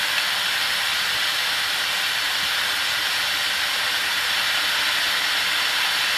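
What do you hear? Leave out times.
A spray nozzle atomizing liquid under pressure into a fine upward mist, making a steady, even hiss.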